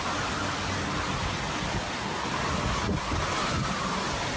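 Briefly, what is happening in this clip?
Hurricane-force wind and heavy rain.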